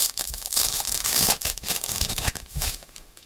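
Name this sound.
card pack wrapper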